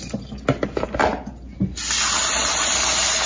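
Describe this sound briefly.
Rinsing rice by hand in a bowl at the sink: a few clicks and rustles of dry rice.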